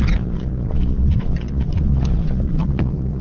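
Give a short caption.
Fishing reel being cranked to bring up a fish: a faint hum that comes and goes, with scattered clicks and taps, over a low rumble of wind and water on the kayak.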